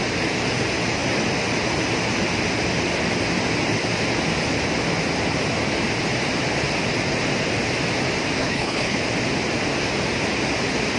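Fast water rushing through a canal sluice gate: a steady, even rushing noise.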